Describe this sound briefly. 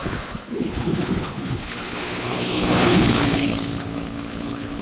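GreenStar crawler combine harvester's engine running and being revved up and down, with sharp metallic knocks and clanks.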